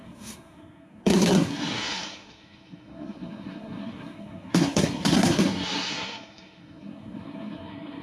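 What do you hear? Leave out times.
Fireworks display.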